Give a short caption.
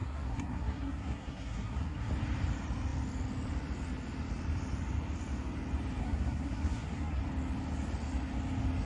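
Diesel engine of a Dynapac single-drum soil compactor running steadily, slowly growing louder as the roller drives closer.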